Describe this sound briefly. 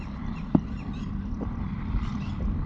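Steady wind rumble on the camera microphone. A cricket ball is struck by the bat as a delivery is played.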